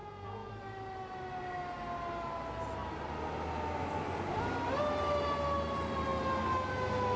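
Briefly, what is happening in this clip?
Fire engine siren wailing. Its pitch jumps up sharply.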